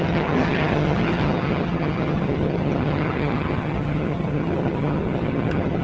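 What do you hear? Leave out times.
Airbus A330-200 jetliner's Rolls-Royce Trent 700 engines at take-off power as it climbs out.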